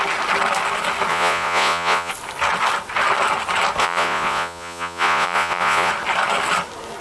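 Toffee buttercream being squeezed out of a plastic piping bag onto a cake: soft squishing and rustling of the bag and cream in uneven swells.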